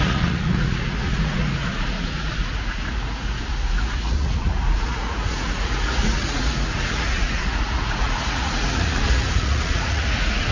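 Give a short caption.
Road traffic on a rain-soaked road: cars passing with tyres hissing on the wet surface, the hiss swelling and fading several times over a steady low rumble.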